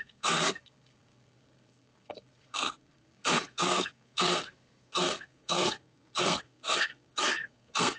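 Fabric being stitched for a sleeve hem: a faint, even run of short rasping strokes, about two a second, with a pause of about two seconds near the start.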